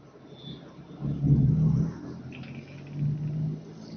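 Car engine heard from inside the cabin, pulling harder twice: a low hum swells about a second in, eases, and swells again near the end.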